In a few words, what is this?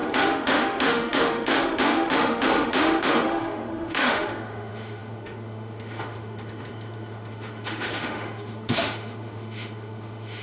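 hammer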